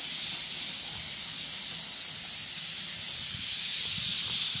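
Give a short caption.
A jet of water from a garden hose's pistol-grip spray nozzle hissing steadily as it spatters onto bare soil and vegetable beds.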